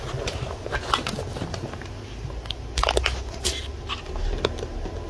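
Handling noise from the camera being picked up and repositioned: a few light clicks and knocks, with a small cluster of taps about three seconds in.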